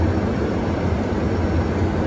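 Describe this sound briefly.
Steady cockpit noise of a small airplane in its climb after takeoff: the even rush of engines and airflow, with a low hum and a faint steady whine.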